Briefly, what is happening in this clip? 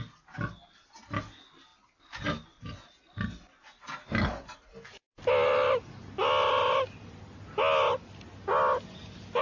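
Animal sounds from several different animals in turn. First a run of short, sharp grunts or clicks.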